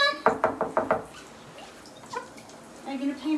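Pet parrot making short voice-like calls, with a quick run of about five knock-like taps about half a second in, over the faint hiss of a hand-held shower spray.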